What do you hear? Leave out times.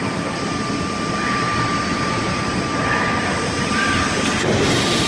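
Industrial palletizing robots and roller conveyors running, a steady machine hum with a thin steady tone and short rising servo whines as the robot arms swing.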